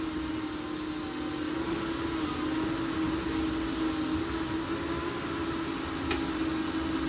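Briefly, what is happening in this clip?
Doosan DX225LCA crawler excavator's diesel engine running steadily as it works, a constant hum with a steady tone.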